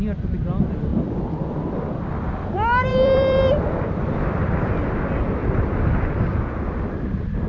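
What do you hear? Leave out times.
Wind noise buffeting the camera microphone during a paragliding flight, a steady low rumble throughout.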